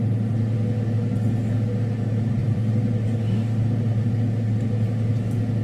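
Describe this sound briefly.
A steady low hum of a kitchen appliance motor or fan.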